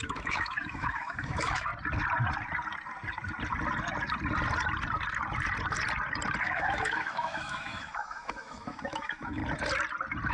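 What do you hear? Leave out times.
Scuba regulator breathing underwater: long exhalations of bubbling and gurgling, broken a couple of times by a short hissing inhalation.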